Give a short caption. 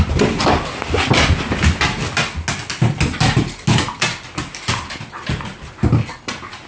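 Two dogs play-fighting.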